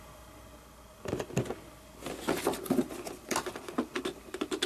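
Cardboard Funko Pop box and its packaging being handled and opened: scattered light clicks and rustles starting about a second in, with a few sharper snaps.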